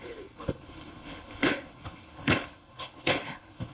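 Three sharp clicks a little under a second apart, then a fainter one near the end: a knife cutting through soft boiled potato and striking the plate beneath.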